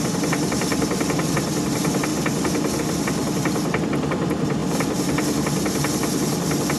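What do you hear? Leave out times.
Myford ML7 hobby lathe running, turning a brass bar down to piston size.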